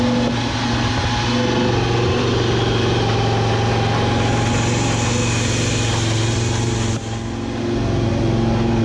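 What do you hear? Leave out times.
Volvo S40 TWR supertouring race car's five-cylinder engine running steadily, its pitch held nearly constant with small shifts in level.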